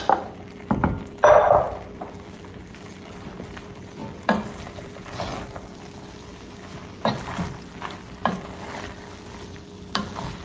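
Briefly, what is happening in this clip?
A spoon scraping shredded chicken out of a glass bowl and stirring it into cooked rice in an enamelled Dutch oven.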